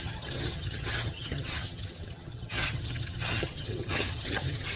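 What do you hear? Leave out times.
A short-handled grass-bundle broom sweeping a bare dirt yard.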